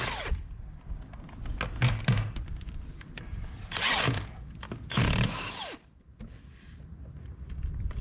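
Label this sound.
impact wrench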